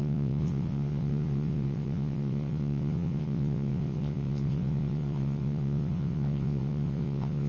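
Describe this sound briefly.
A steady low machine hum made of several even tones. Over it come a few faint, scattered clicks of a utensil against a small container as a thick spread is stirred.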